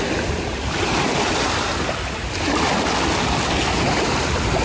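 Small lake waves washing and lapping in the shallows, rising and falling in gentle surges, with wind buffeting the microphone.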